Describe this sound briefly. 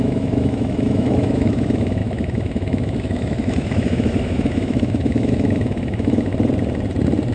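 Adventure motorcycle's engine running as the bike is ridden slowly over a rocky dirt trail, its speed rising and falling with the throttle, with clatter from the rough stony ground.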